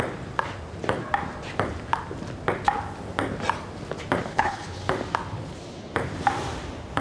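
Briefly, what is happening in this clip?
Table tennis rally.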